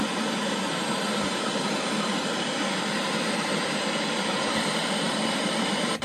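Portable Bluetooth speaker's FM radio giving out a loud, steady static hiss, tuned off-station. A short click cuts in about six seconds in.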